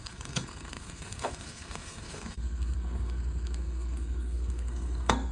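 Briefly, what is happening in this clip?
Fried rice sizzling in a skillet while a metal spatula stirs and tosses it: a steady frying hiss broken by irregular scrapes and clicks of the spatula against the pan.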